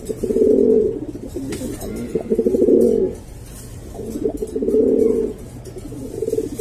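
Domestic pigeon cooing in courtship: about four low, pulsing coo phrases, each around a second long and spaced roughly two seconds apart, as a puffed-up male circles a newly introduced hen.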